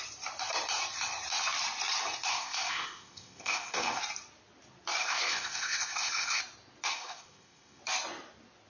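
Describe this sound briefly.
Steel spoon stirring corn flour and water into a thin batter in a plastic bowl, clinking and scraping against the sides in quick runs.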